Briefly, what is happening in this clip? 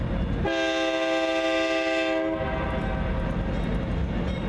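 Diesel freight locomotive horn sounded for a grade crossing.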